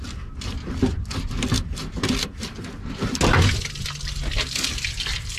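Light clicks and knocks of hand work at a pickup's radiator hose connections, with one louder clunk about three and a half seconds in.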